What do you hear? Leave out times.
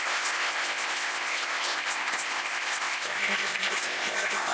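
Concert audience applauding in a large hall.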